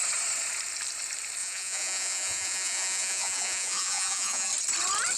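Car tyre rolling over and crushing slime-filled rubber gloves and then plastic pots, with crackling and rattling over a steady hiss.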